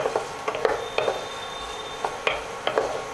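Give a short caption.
Potato sticks frying in butter in a non-stick wok, sizzling steadily, while a wooden spatula stirs them with irregular knocks and scrapes against the pan. The potatoes have browned and turned lightly crunchy.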